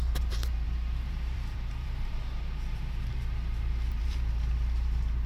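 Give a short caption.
Steady low hum inside a Meitetsu 2200 series electric train car standing at the platform, from the car's running equipment.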